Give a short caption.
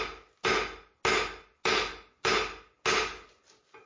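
Three-pound cross-peen hammer forging a red-hot steel bar on a 170-pound anvil.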